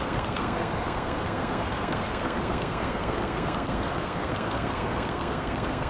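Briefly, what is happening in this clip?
Gentle rain falling steadily: an even hiss with many single drops ticking sharply here and there.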